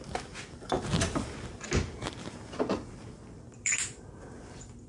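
A handful of light metal knocks and clicks from handling a reloading press and a loaded 350 Legend cartridge. Just before the end comes a sharper, higher metallic click as the round is dropped into a cartridge case gauge to check its fit.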